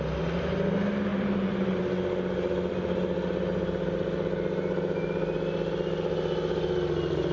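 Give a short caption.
Large farm tractor's diesel engine working hard under load, hauling a heavy trailer.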